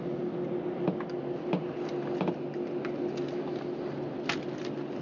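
A steady hum with a constant low tone under a wash of wind and water noise aboard a small boat, broken by a few sharp clicks and knocks as fish are handled and unhooked.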